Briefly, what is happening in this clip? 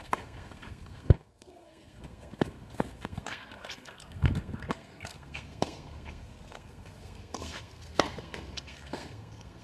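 Tennis ball struck by racquets and bouncing on a clay court during a rally: a series of sharp hits at irregular intervals.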